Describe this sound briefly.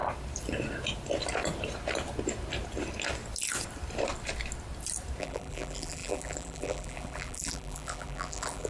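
Close-miked eating sounds.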